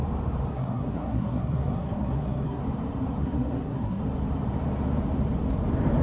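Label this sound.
spacecraft rumble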